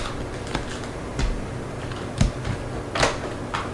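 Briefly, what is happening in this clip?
Stiff chrome trading cards being flipped through by hand, one card slid behind another, making a series of irregular short clicks and swishes.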